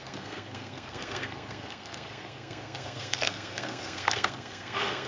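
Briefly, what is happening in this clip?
Hands crumbling a dry chunk of white cement powder into a bowl of wet cement slurry: soft gritty crumbling and crackling with wet squishing.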